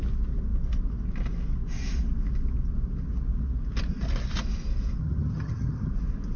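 A man chewing French fries, soft mouth noises and a few faint crunches, over a steady low rumble inside a car.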